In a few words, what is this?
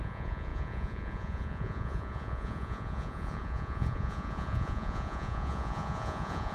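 train horn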